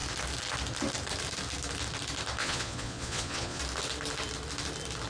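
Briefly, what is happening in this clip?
Vegetable fried rice sizzling and crackling in a hot wok over a high flame, with scattered sharp ticks from grains popping in the oil.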